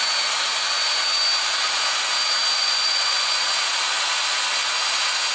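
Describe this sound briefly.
Electric drill drilling into wood.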